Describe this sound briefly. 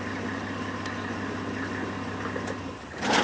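Vehicle engine idling steadily.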